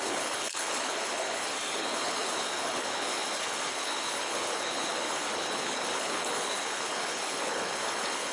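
Steady hiss of running water, with one sharp click about a second in.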